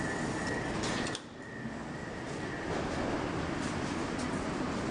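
Inside a Moscow Metro 81-765.2 car standing at a station: steady noise with a high steady tone, broken by a sharp clunk about a second in as the doors shut. After that the noise drops suddenly, then builds back up over the next second or two.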